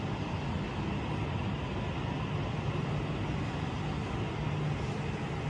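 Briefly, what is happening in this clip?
E8 series Yamagata shinkansen train pulling out of the station and gathering speed: a steady rumble of wheels and running gear that grows slightly louder.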